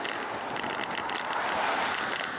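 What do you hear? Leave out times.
Wind rushing over the microphone and tyre noise from a recumbent trike rolling along a paved road at about 14 mph, with a car going by in the other direction.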